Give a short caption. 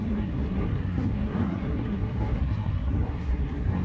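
JR West 683-series electric train, a steady low rumble with a few faint clicks.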